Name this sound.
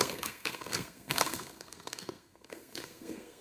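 plastic sheet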